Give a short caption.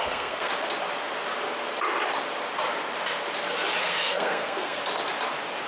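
Heavy wet snow falling: faint irregular ticks and soft taps of flakes striking close by, over a quiet steady hiss.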